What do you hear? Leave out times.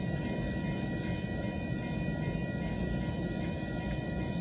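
Freight train of coal hopper cars rolling past a grade crossing: a steady low rumble of wheels on rail, with the crossing signal's bell ringing steadily over it.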